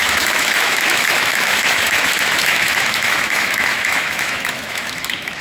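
Audience applauding. The applause dies down near the end to a few scattered claps.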